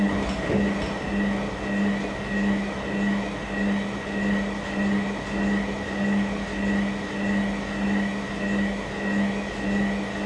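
Beko WKB 61022 front-loading washing machine in its wash phase: the drum motor hums steadily while turning the drum, with a throb about once every three-quarters of a second and a faint high whine above it. Water and laundry slosh in the drum as it turns.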